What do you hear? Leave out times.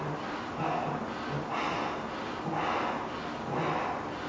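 A person blowing up a giant latex balloon by mouth: sharp gasping breaths in.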